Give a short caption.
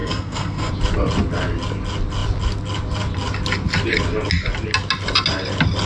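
Metal spoons scraping and clinking against a ceramic plate and a steel bowl as children eat.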